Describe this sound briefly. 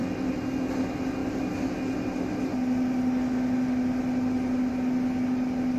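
Hot-rolling mill machinery for rebar running.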